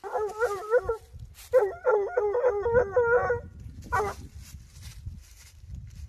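Young Blue Gascon hound bawling at the base of a tree, treeing a raccoon. There are three bawls with a warbling pitch, the middle one the longest, the last one short. Footsteps rustle in dry leaves underneath in the second half.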